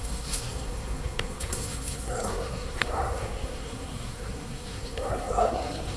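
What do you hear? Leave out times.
Goldendoodle making short dog vocal sounds in a few brief bursts.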